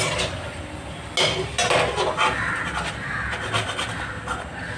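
Oil sizzling around a puri deep-frying in a kadhai, with clicks and scrapes of a perforated metal skimmer against the pan as the puri is pressed and lifted out. The sharpest strikes come at the very start and about one and a half seconds in.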